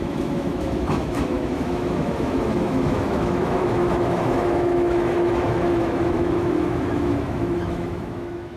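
Shinano Railway 115 series electric train pulling into the station platform and running slowly past close by: a rumble of wheels on rail with a steady tone over it. It grows louder towards the middle, then fades out near the end.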